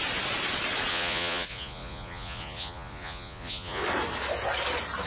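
TV-static hiss for about a second and a half, cutting abruptly to the sound of running water, like a shower behind a curtain, over a steady low hum.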